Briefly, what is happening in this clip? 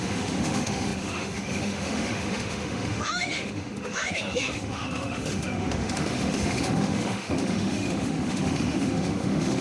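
Hard plastic toy boat hull scraping and rumbling over asphalt as it is towed along by a strap, a steady loud grinding noise.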